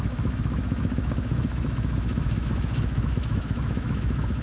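Outboard motor of a small sailing yacht running steadily under way: a low, even rumble with a fast pulse.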